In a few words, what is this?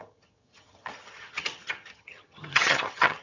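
book pages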